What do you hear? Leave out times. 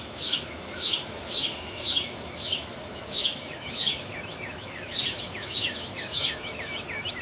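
Woodland ambience: a steady high-pitched insect drone.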